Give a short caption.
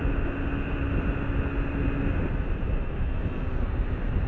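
Honda CG Fan 125 single-cylinder four-stroke engine running flat out at about 120 km/h, under heavy wind rush on the camera microphone.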